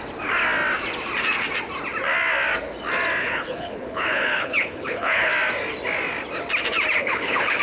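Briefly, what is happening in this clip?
Corvids calling: bursts of harsh, rapid rattling chatter, typical of magpies, alternating with caws.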